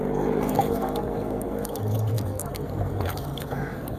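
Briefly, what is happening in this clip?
Kayak paddling on calm lake water: the paddle blades dipping and splashing in repeated strokes, with a few sharp knocks.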